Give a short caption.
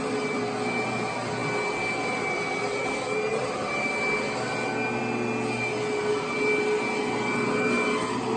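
Upright vacuum cleaner running as it is pushed over carpet: a steady motor hum with a constant high whine above it.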